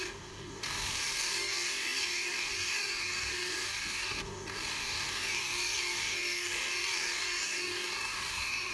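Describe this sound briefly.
Wood lathe motor running with a steady hum while a hand-held turning tool cuts the spinning wood spindle. The cutting gives a hissing scrape of shavings in long stretches, broken by several short pauses where the tool comes off the wood.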